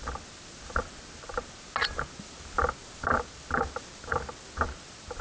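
Footsteps on a dry, stony dirt trail, about two a second, with one sharper click about one and a half seconds in.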